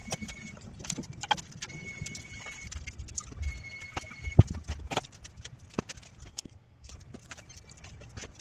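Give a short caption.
Old wooden boards and sticks clattering and knocking as they are picked up, dragged and handled in yard debris, with rustling underfoot; the knocks are irregular and many.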